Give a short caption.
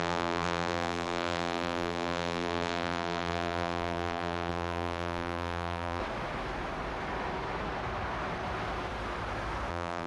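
Jet engines of a landing Airbus A330-300.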